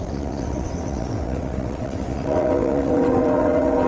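A horn sounds a long, steady chord of several notes, starting about two and a half seconds in and still holding at the end, over a low rumble.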